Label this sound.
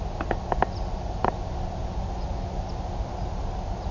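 ambience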